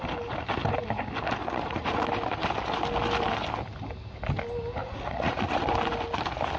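A dog crunching and licking crispy shrimp snacks off a paper plate: irregular crunches and wet clicks of chewing, with a sharp crunch about half a second in.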